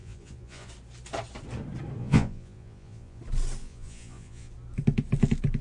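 Scattered clicks and a dull thump, then about a second of rapid typing on a computer keyboard.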